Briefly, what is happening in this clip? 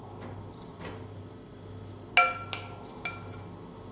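Wooden spoons knocking against a white ceramic soup bowl of broth.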